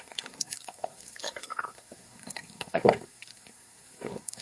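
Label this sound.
pouring liquid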